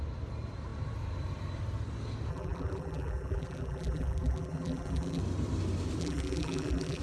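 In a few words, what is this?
freight train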